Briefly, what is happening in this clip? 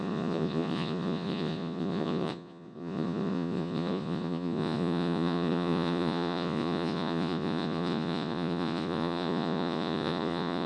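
Off-road buggy engine running steadily under way, heard from a camera mounted on the buggy's roll cage.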